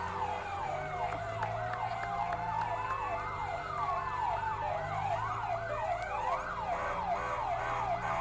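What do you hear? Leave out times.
Sirens of several fire trucks sounding at once.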